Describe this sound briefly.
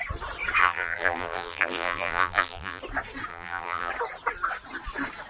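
A flock of domestic fowl calling continuously, with many short clucks and squawks overlapping.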